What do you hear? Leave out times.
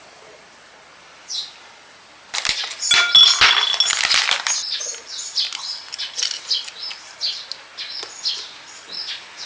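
Small birds chirping in short, repeated calls.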